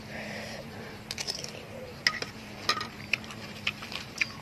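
Eating sounds over a basin of spicy papaya salad: a string of sharp, irregular clicks and clinks, starting about a second in, over a low steady hum.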